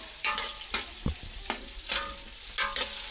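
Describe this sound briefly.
Onion, garlic and ginger sizzling in hot oil in an aluminium pot, while a spoon stirs them and scrapes and clicks against the pot many times.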